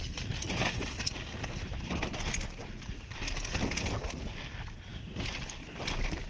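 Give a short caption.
Downhill mountain bike running fast down a wet, muddy trail: a steady rush of tyre and air noise, with the bike rattling and knocking constantly over the rough ground.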